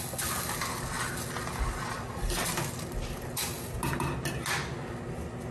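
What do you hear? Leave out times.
Kitchen utensils and cookware clinking and knocking.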